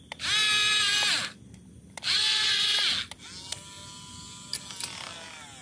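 Yigong toy RC excavator's small electric motors whining as the arm moves: two loud whirs of about a second each, rising in pitch as they start and dropping as they stop, then a quieter whir through the second half.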